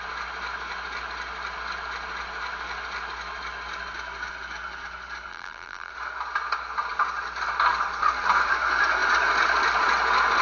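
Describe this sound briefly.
QSI sound decoder in an HO-scale model diesel locomotive playing ALCO 244 prime mover sounds through its small speaker.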